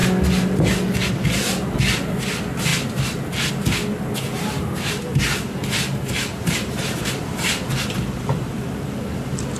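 Silicone spatula stirring and scraping a dry, crumbly mixture around a non-stick frying pan: a rhythmic swishing of about two to three strokes a second, with a few sharp knocks of the spatula against the pan. The stirring stops near the end.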